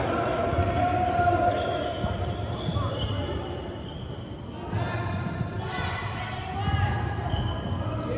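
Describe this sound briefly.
A basketball bouncing on a hardwood gym floor, with indistinct shouting and chatter from players and spectators, echoing in a large hall.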